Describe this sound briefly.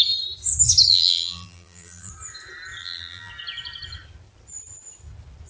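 Small birds singing, a scatter of high chirps and short trills.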